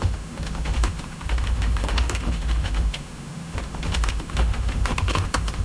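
Computer keyboard being typed on in quick runs of keystrokes, broken by short pauses.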